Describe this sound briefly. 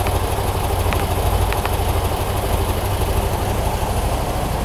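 Air-cooled VW flat-four, a 1914 cc build with port-polished 040 heads and Kadron carburettors, idling steadily through a German Look exhaust.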